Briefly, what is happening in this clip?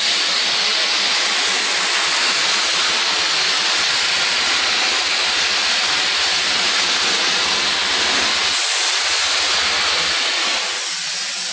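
Vapor abrasive blaster spraying crushed recycled glass and water from a hose nozzle, stripping old paint, stain and lacquer from wood: a steady, loud hiss.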